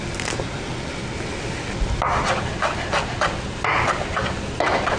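Kitchen knife chopping fresh parsley on a wooden cutting board. A run of sharp, uneven knocks, a few a second, begins about two seconds in, and the loudest knock comes near the end.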